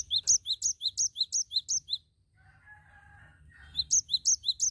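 Cinereous tit (gelatik batu) singing: loud, rapid two-part whistled notes repeated about four times a second. They come in two phrases, with a pause of about a second and a half between them.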